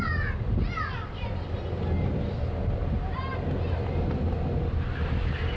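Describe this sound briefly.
SUV engine running at a low idle with a steady low hum as the vehicle reverses slowly up to a boat trailer's hitch.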